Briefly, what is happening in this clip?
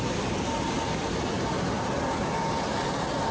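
Steady background noise of a large store, with a faint steady tone.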